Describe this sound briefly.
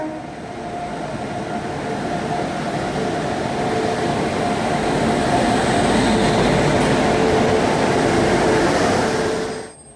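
WAP-7 electric locomotive hauling LHB coaches past a platform.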